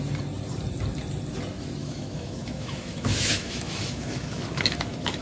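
CL-280 aquarium chiller and the pump feeding it, running with a steady low hum. A short rustle of handling is heard about three seconds in.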